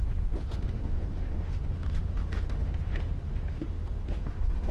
Märkisches Ufer, Mitte, Berlin, Germany - along the river Spree
lapping waves, clogs, gulls, crow, S-bahn, walking ...
Sonopoetic paths Berlin